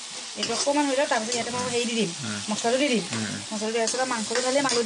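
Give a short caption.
A metal spatula stirring and scraping a vegetable-and-tomato mixture around a black iron wok (kadai) as it fries and sizzles. It clinks sharply against the pan again and again, and the scraping gives wavering pitched squeaks.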